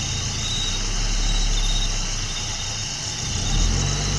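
Vehicle engine idling with a steady low hum, growing a little louder about a second in and again near the end.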